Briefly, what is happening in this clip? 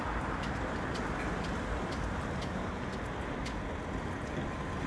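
Fire engine siren wailing in slow cycles, three rising-and-falling sweeps, each rising quickly and falling away slowly, under a low engine rumble.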